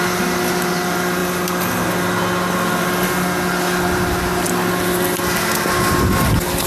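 Steady mechanical hum holding several even tones, like a running engine or machine, with a burst of low rumbling about six seconds in.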